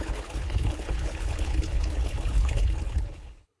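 Water running from the tap of a mobile water tanker into plastic bottles, a steady splashing rush that stops abruptly near the end.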